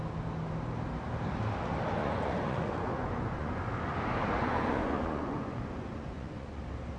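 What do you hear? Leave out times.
A car driving past on the street.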